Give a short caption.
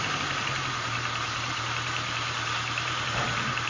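Honda CB750 motorcycle engine running steadily as the bike is ridden.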